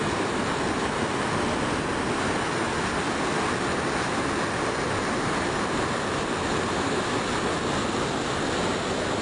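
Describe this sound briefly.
Steady rushing of a whitewater waterfall pouring over granite, loud and unbroken.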